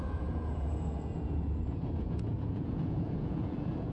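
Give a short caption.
CSX mixed freight train.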